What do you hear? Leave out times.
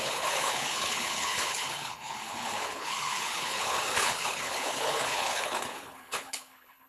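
Small electric motors and gears of a toy RC car whirring as it drives and moves.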